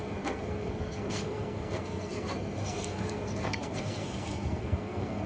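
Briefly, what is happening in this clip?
A stick (arc) welder tacking a stainless steel handrail joint.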